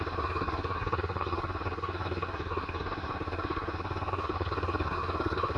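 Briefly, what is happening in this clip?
Lifan single-cylinder four-stroke engine, swapped into a 1980 Honda Trail 110 (CT110), idling steadily with an even pulse.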